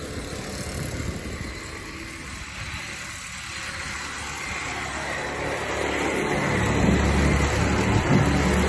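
Small petrol engine of a radio-controlled model boat running out on the water. The sound grows louder over the last few seconds.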